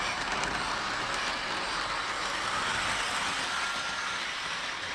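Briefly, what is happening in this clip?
Lionel O gauge Thomas the Tank Engine model locomotive pulling two coaches around plastic-roadbed FasTrack on a plywood table: a steady running rumble of motor and wheels on the rails.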